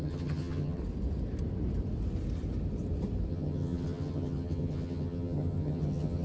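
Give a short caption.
Jet airliner rolling out on the runway just after landing, heard from inside the cabin.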